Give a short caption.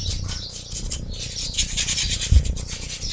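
Paintbrush scrubbing and dabbing watered-down paint onto a small painted figure: a quick, continuous run of scratchy rubbing strokes.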